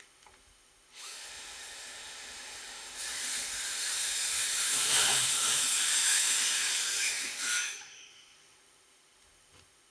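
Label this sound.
power tool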